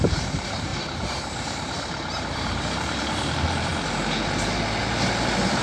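Trucks and a bus driving across a railway level crossing, with engines running steadily and getting a little louder as a dump truck comes near. There is one heavy thump just after the start. The sound cuts off suddenly near the end.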